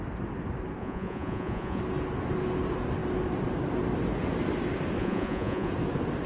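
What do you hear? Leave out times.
Freight train hauled by a DB class E94 electric locomotive rolling past.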